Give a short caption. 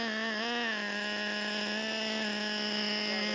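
Traxxas Revo 3.3's two-stroke nitro glow engine, new and being broken in, running at a steady high idle.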